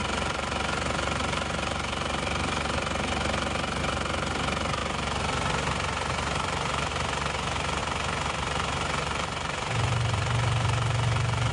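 Isuzu Panther diesel engine idling with a steady clatter, the oil filler cap taken off the valve cover. No blow-by pressure escapes now that the clogged PCV valve has been cleaned. A low hum gets louder near the end.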